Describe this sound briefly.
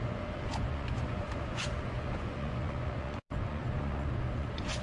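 Steady low background rumble with a faint constant hum, broken by a few sharp, irregular clicks.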